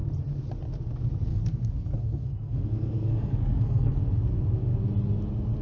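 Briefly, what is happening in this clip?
Volkswagen Golf V's 1.4-litre petrol four-cylinder engine and road rumble heard from inside the cabin while driving a lap.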